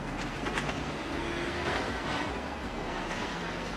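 Steady, even rumble of outdoor city noise, with no single event standing out.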